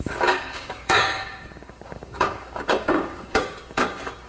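Steel exhaust pipe clanking and knocking as it is pushed and worked into place onto the outlet of a new catalytic converter, a run of about seven sharp metallic knocks, the loudest about a second in, ringing briefly.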